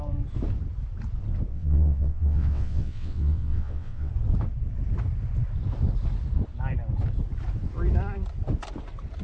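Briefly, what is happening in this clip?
Wind buffeting the microphone in a steady low rumble, with a few brief muffled voice fragments.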